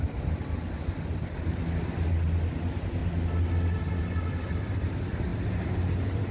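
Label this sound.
traffic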